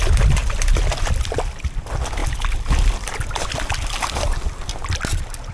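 A hooked trout splashing and thrashing in shallow creek water as it is drawn to the bank, with many sharp clicks and knocks mixed in and a low rumble underneath.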